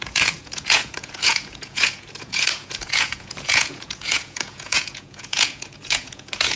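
Hand-twisted black pepper grinder cracking peppercorns, a dry rasping grind repeated about twice a second, some thirteen strokes in a row.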